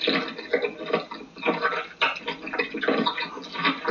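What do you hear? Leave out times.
Wet chewing and slurping of raw octopus.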